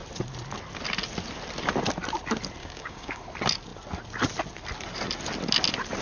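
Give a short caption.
Farm animals eating corn and nosing about right at the microphone: a dense, irregular run of crunches, clicks and knocks, with a few short animal calls.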